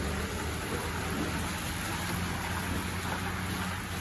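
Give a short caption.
Half-ton pickup's engine working steadily to tow a heavy boat on a triple-axle trailer, with the tyres rolling and crackling over wet gravel.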